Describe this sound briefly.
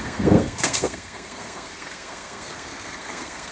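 A first-generation diesel multiple unit heard from on board while running, with a steady low rumble of engine and wheels on rail.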